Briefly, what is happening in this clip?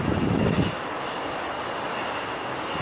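Steady outdoor background noise picked up by the camera's microphone.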